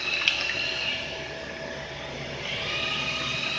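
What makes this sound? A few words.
vacuum press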